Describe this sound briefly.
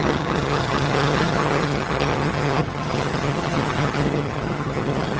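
A steady, noisy rush of wind on the microphone mixed with the running of a fishing boat's motor.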